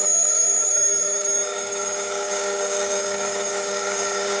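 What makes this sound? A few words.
drill press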